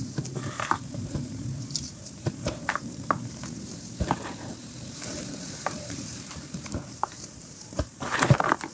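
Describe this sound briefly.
Hands crumbling and crushing chunks of reformed gym chalk and stirring through loose chalk powder and crumbs: a continual run of small dry crackles.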